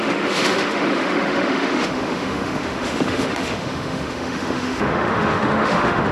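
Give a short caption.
Fiido T1 Pro electric cargo bike riding on a tarmac lane: tyres rolling on the road with a steady motor hum and wind on the microphone, the sound shifting at several cuts.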